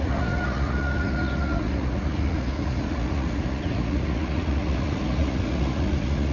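Steady low rumble of a diesel railcar approaching along the track.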